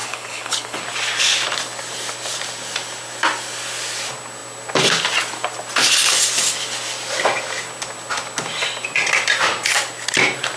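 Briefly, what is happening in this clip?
A sheet of paper rustling and crinkling as it is folded and creased by hand, in scattered irregular bursts with a few light taps.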